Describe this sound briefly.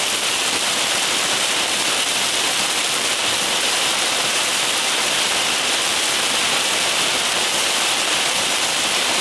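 Heavy downpour from a thunderstorm beating on a car's roof and windshield, heard from inside the cabin as a steady, loud hiss.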